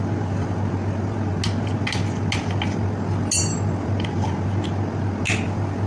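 A plastic flower-shaped gelatin cutter and fingers clicking and tapping on a glass baking dish of set gelatin: about six short, light clicks, the loudest one ringing briefly, over a faint steady hum.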